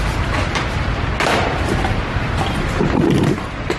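Workshop handling noise as a vacuum pump and AC gauge hoses are handled: a sharp click about one and a half seconds in, a few lighter clicks, and a brief wavering pitched sound about three seconds in.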